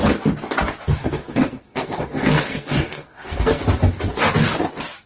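Irregular rustling and crinkling as a cardboard shipping box and its contents are handled and opened. It comes in short bursts with brief pauses.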